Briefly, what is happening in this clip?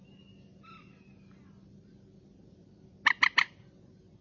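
Common moorhen calling.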